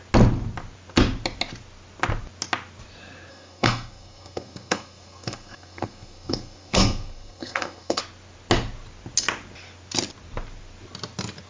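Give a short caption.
Plastic LEGO bricks being tapped, pressed and clicked together with a hand-held tool on a tabletop.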